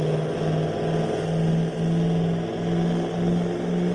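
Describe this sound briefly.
Chevrolet Silverado's turbocharged Duramax diesel V8 pulling a weight-transfer sled at full throttle.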